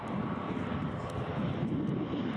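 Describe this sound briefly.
Airbus A319 jet engines at approach power as the airliner passes low overhead on final approach, gear and flaps down.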